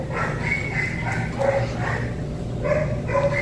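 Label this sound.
dog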